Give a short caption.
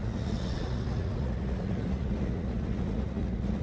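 Yamaha N-Max 125 scooter's single-cylinder four-stroke engine running under way, its pitch gliding slowly up and down with the throttle over a steady low rumble, with wind noise on the microphone.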